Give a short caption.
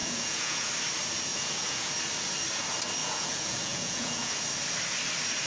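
Steady, loud rushing air noise from machinery, with a faint high steady whine.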